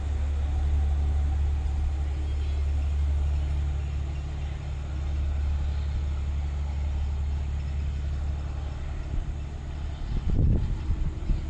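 Diesel train engine droning steadily and low, with a brief louder rumble about ten seconds in.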